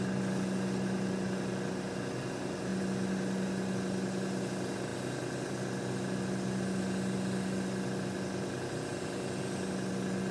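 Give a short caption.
Compressed-air paint spray gun hissing as paint goes onto a car's body panel, over a steady mechanical hum.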